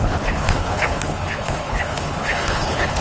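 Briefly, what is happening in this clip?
Felt-tip marker squeaking and scratching on construction paper in a series of short strokes as a pattern of dots and squiggly lines is drawn.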